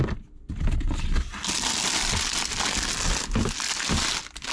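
Clear plastic bag crinkling loudly as it is handled and pulled out of a plastic storage bin, with a couple of knocks against the bin partway through.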